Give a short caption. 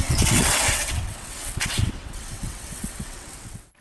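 Street trials bicycle riding: the rear hub's freewheel ratchet clicking as it coasts, with tyre noise on pavement and several sharp knocks as the bike lands hops.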